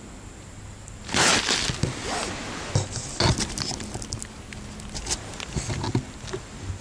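Close rustling and crunching handling noise with scattered clicks and knocks. The loudest burst comes about a second in, and the quieter crackles die away about six and a half seconds in.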